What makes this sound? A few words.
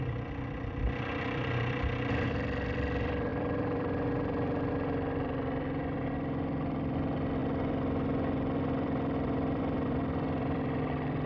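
model steam engine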